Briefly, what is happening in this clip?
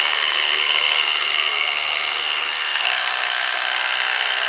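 Corded Hilti rotary hammer drilling into a concrete block, running steadily with a high whine.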